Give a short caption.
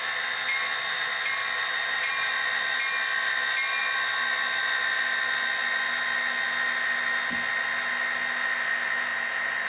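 HO-scale model freight train running on track, a steady mechanical whine of motors, gears and wheels.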